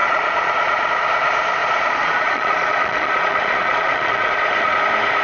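Radio-controlled scale model trucks running, giving a steady, even drone with a high hum on top.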